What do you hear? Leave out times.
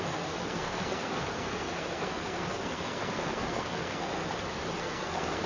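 A waterfall running: a steady, unbroken rush of falling water.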